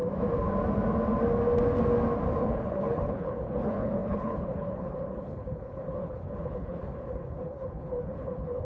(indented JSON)
{
  "title": "Wind singing in a metal fence.",
  "date": "2011-11-25 16:46:00",
  "description": "Wind is one of the perpetual features of the huge open space that is currently Tempelhof Airport. Plans are currently being drawn up for its re-development in the near future",
  "latitude": "52.48",
  "longitude": "13.40",
  "altitude": "41",
  "timezone": "Europe/Berlin"
}